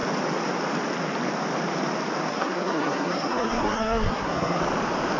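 Shallow mountain river rushing steadily over rocks. About three seconds in, a low rumble on the microphone joins it.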